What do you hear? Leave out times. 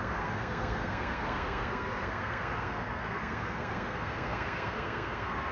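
Road traffic.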